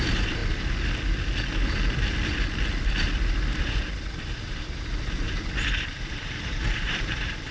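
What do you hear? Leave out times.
BMW R1200GS Adventure's flat-twin engine running under way on a dirt track, mixed with wind rushing over the microphone.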